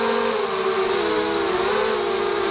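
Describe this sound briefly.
Electric motors and propellers of a 250-size FPV racing quadcopter (RCX H1806 2400KV motors, 5-inch props) whining in flight, the pitch rising and falling constantly with the throttle.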